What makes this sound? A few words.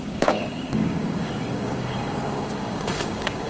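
catcher's mitt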